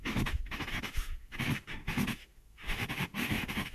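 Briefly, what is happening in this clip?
Wooden pencil scratching across lined paper in irregular strokes and pauses as a letter is handwritten.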